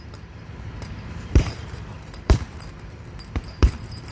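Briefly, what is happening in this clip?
Punches landing on an Everlast heavy punching bag: dozens of sharp thuds at irregular intervals, sometimes in quick pairs or flurries. The bag's hanging chain jangles as it swings.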